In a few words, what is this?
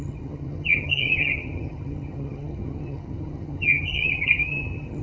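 bird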